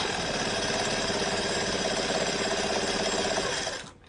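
125 cc scooter engine started and running with the CVT cover off, the variator, drive belt and clutch bell spinning in the open; a check run after refitting the transmission to confirm everything is seated and the belt is tensioned. The engine is switched off and stops suddenly about four seconds in.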